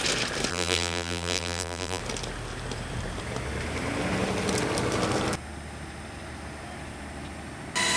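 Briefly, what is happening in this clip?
Military helicopter in flight heard from inside the cabin: steady turbine whine over rotor noise, in several clips joined by abrupt cuts.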